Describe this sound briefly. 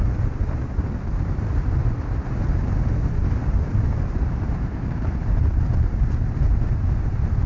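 Cabin noise of a Cessna 152 light aircraft: its four-cylinder Lycoming engine and propeller running steadily as a heavy low drone, with wind noise on the microphone.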